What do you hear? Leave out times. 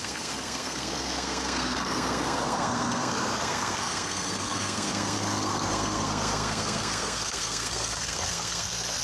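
Steady splash of water pouring down the side of an artificial waterfall made from a chestnut tree stump and falling into its stone-edged pool.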